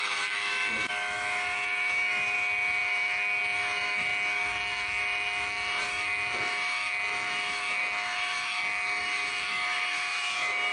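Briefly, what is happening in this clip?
Cordless electric hair clipper running with a steady buzz as it cuts hair over a comb on top of the head.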